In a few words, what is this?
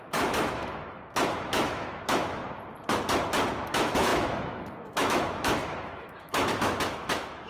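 gunshot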